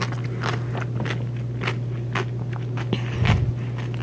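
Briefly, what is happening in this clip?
Close-up crunching and chewing of raw cucumber strips dressed in sauce.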